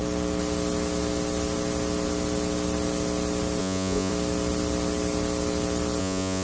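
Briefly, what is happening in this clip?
Steady electrical mains hum with a stack of overtones over a bed of hiss, the audio noise of a blank, unrecorded stretch of VHS tape being played back. It holds unchanged throughout.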